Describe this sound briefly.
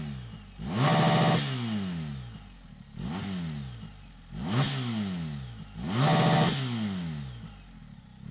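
2019 BMW R 1250 GS boxer-twin engine revved repeatedly at standstill through aftermarket Dominator silencers: an HP7.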